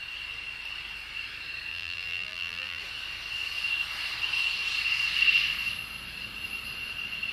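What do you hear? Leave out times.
F-16AM Fighting Falcon jet engine running at taxi idle: a steady high whine with a hiss.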